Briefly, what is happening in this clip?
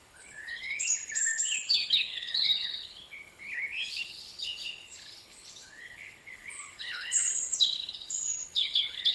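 Birds chirping and singing in bouts of quick high notes, with short quieter lulls between bouts.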